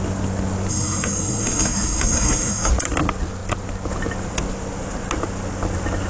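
A low steady hum with a few faint clicks and taps scattered through it.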